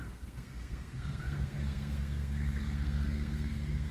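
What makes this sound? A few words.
engine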